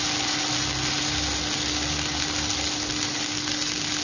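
Pancake batter sizzling in a hot, buttered seven-cup pan, a steady soft hiss with a faint low hum underneath.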